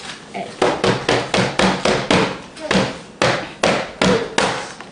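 A child's hand banging rapidly on a cardboard advent calendar box: about a dozen sharp knocks in under four seconds, starting nearly a second in, with a short break in the middle.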